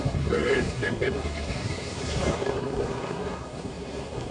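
Water rushing past the hull of a moving boat, with wind buffeting the microphone over a low rumble from the boat. About half a second in, a short steady beep-like tone sounds, then two quicker ones.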